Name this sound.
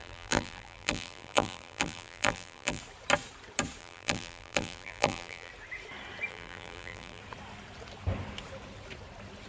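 hammer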